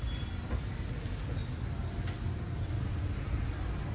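Steady low rumble of street traffic and market background noise, with a few short, high, thin squeaks near the middle.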